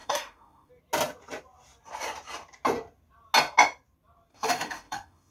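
Dishes clinking and clattering as they are handled and stacked by hand: about eight short knocks, some ringing briefly, with short gaps between them.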